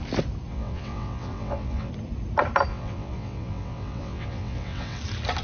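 Smouldering punk wood being raked with a stick off a wooden bench into a metal hobo stove: light scraping, with two sharp knocks close together about two and a half seconds in.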